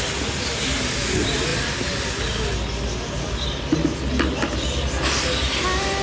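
Bird seed poured in a stream from one plastic bucket into another, a steady hiss, while an electric fan blows the dust out of it. The pour stops about two and a half seconds in, then come a couple of sharp knocks from the handled bucket, and the hiss of pouring starts again near the end.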